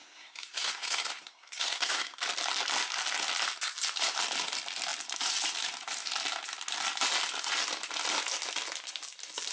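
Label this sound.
snack wrapper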